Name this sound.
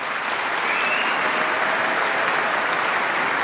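applause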